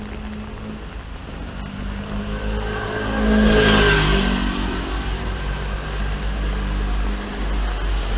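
Road traffic on a wet city street: a motor vehicle passes close about four seconds in, its tyres hissing on the wet road and its engine note falling as it goes by, over a steady low traffic rumble. Another vehicle draws near toward the end.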